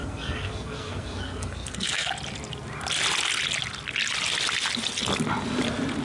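Water poured from a plastic jug over a common carp lying on the wet mesh of an unhooking cradle, splashing and trickling off the fish and the mesh. There is a short splash about one and a half seconds in, then a longer pour a second later.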